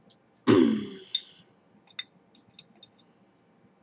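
A woman clears her throat once, a short rasping sound with a falling pitch, then a few light clicks as makeup brushes are handled.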